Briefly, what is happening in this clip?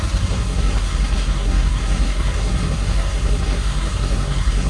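Tow truck engine idling steadily, a constant low drone heard from inside the truck's cab.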